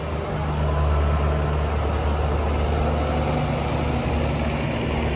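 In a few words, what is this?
diesel engine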